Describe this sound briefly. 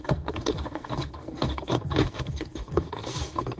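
A string of sharp plastic clicks and knocks from a VW Golf 7's overhead roof console as hands press and push the panel into place against the headliner.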